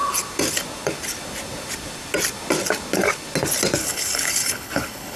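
Metal spoon clicking and scraping against a stainless steel plate while stirring boric acid powder into egg yolk to make a thick paste, in quick irregular taps.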